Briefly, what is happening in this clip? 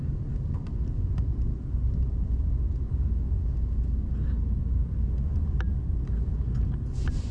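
Steady low rumble of an indoor airsoft arena, with scattered faint clicks and taps.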